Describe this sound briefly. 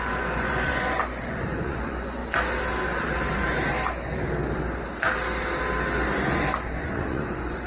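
Carpet extraction wand making hot water extraction strokes over the steady hum of the extractor's vacuum.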